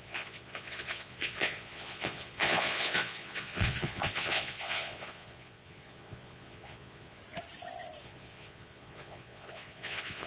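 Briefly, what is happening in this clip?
Steady high-pitched insect drone, with a long-pole harvesting sickle hacking at an oil palm's fronds. There are several sharp chops.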